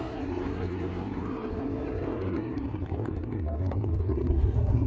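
A car engine running at steady revs, its pitch dropping about three seconds in, then a deeper rumble growing louder toward the end.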